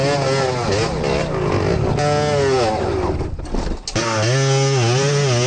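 Kawasaki KMX125's two-stroke single-cylinder engine revving up and down as the motorcycle is ridden over rough trail, its pitch rising and falling roughly once a second. The engine briefly drops away about three and a half seconds in. Knocks from the bumpy ground run through it.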